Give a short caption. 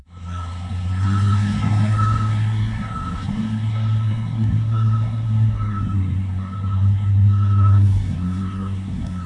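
Diesel engines of a Case backhoe loader and a Cat 950H wheel loader running while plowing snow.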